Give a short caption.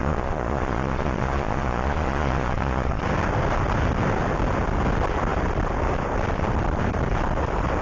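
Wind buffeting the microphone of a camera on a moving bicycle: a loud, steady rushing noise with no breaks.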